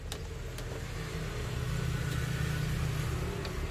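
Low rumble of a passing motor vehicle, swelling over the first couple of seconds and then easing slightly, with a few light clicks.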